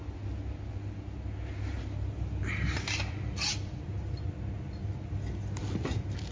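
Metal parts of a twin-plate clutch and flywheel clinking against each other as they are handled: a couple of sharp clinks about two and a half seconds in and more near the end, over a steady low hum.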